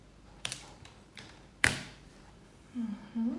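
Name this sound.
tap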